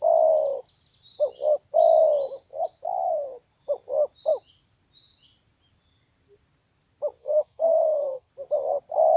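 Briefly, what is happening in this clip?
Spotted dove cooing.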